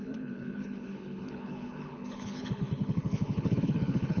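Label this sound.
scooter engine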